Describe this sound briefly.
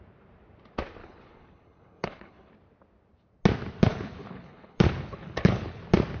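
Daytime aerial fireworks shells bursting in the sky: a few separate loud bangs, each dying away with an echo.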